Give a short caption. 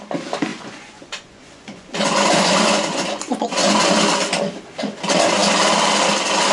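Sewing machine stitching through trouser fabric in several short runs, starting and stopping a few times.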